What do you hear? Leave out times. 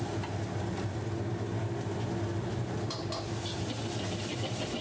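Rice noodles being stir-fried in a wok over a gas burner: a steady rumbling flame noise under scattered scrapes and clinks of the metal ladle against the wok, with sizzling.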